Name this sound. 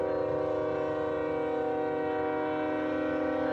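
train horn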